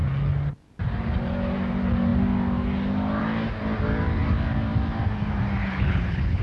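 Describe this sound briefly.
Rally car engines at hard throttle, revving up and dropping back through gear changes as the cars go past, the pitch repeatedly rising and falling.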